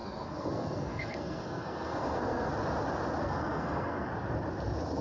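Sea waves breaking on a pebble beach. The surf grows louder about two seconds in.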